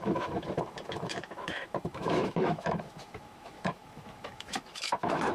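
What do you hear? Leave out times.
Handling sounds of a round chipboard disc and a metal bolt: irregular knocks, clicks and scrapes as the disc is turned and worked by hand.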